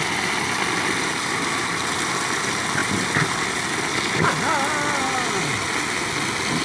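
Steady hiss of water jetting from a leak in a black water pipe. About four seconds in, a puppy gives a short falling whine.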